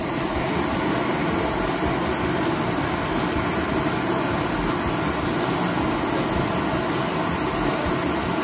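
Steady mechanical drone with a low hum, unchanging throughout.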